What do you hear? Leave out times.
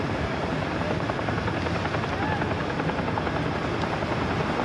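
Steady outdoor din of vehicle engines and traffic around a large fire, a dense rumble and hiss.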